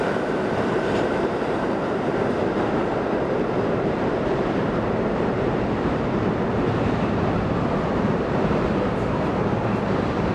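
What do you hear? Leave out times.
Budd R32 subway train running along the track through an underground station. The steel wheels rumble and clatter steadily on the rails, with faint high wheel squeals.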